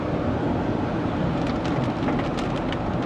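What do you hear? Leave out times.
Car driving on a wet highway: steady road and tyre noise heard inside the cabin.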